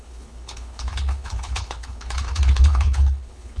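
Typing on a computer keyboard: a fast, uneven run of keystrokes that starts just under a second in and stops near the end, over a low rumble.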